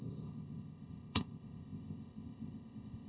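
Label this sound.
pruning shears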